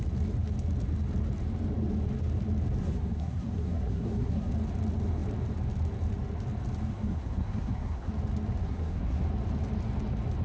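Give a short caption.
Steady low rumble of road and tyre noise inside a car cabin at motorway speed on a wet road.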